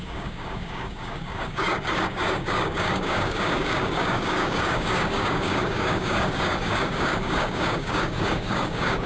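Automatic car wash working over the car, heard from inside the cabin: a rhythmic swishing of water and scrubbing against the body and glass, about three sweeps a second, that grows louder about two seconds in.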